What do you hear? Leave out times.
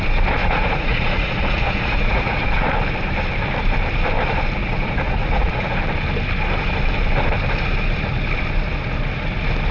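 Sea water rushing steadily along the hull of a moving fishing trawler. A few sharp knocks come as the trawl net is handled at the gunwale.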